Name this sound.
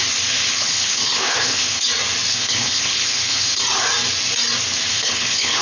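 stir-frying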